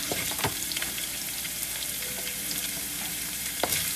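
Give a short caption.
Minced ginger and garlic sizzling in hot oil in a metal wok, stirred with a wooden spatula that scrapes and knocks against the pan.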